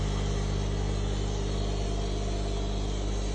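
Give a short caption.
Becker U4 630 SA-K oil-lubricated rotary vane vacuum pump and its electric drive motor running.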